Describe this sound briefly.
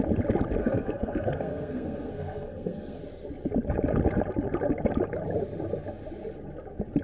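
Scuba breathing heard underwater.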